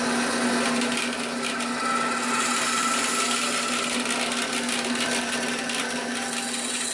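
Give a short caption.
Bandsaw running with a steady hum while its blade cuts through a workpiece.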